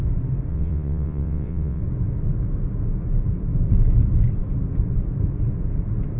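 Steady low rumble inside a moving Hyundai car: engine and tyre noise heard from the driver's seat while cruising, with a few faint clicks about three and a half to four and a half seconds in.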